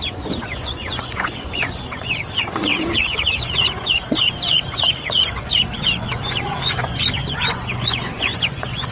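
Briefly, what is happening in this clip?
Ducklings peeping continuously: a dense stream of short, high, falling chirps.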